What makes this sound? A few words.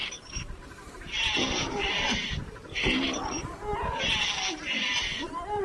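lion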